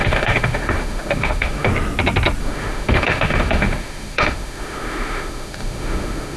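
Typing on a computer keyboard: a quick run of light key taps, ending with one sharper, louder click about four seconds in.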